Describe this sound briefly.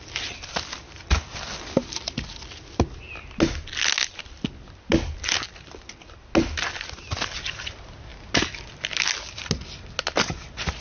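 A small hand axe chopping a short log laid on a larger log.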